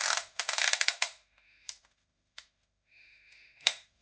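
Spring-loaded retractable body tape measure clicking and rattling as the tape is released and pulled out: a dense run of rapid clicks for about a second and a half, a few single clicks, then a short rasp and a sharp click near the end.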